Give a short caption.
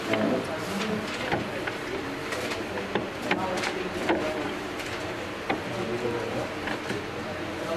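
Sharp metallic clicks and clanks of the spur gears in an opened Mahindra Jeep gearbox as a gear is slid along its shaft and meshed by hand.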